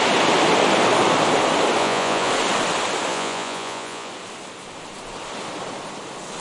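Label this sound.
sea waves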